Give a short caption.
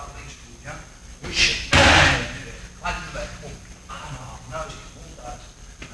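Strikes landing on Muay Thai pads and a belly pad.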